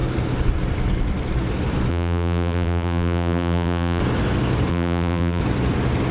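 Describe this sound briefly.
Vintage tractor engines running steadily.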